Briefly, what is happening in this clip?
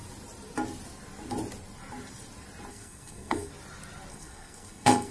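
Wooden spatula stirring grated bottle gourd and milk in a hot pan, with a low sizzle underneath and a few scrapes of the spatula against the pan.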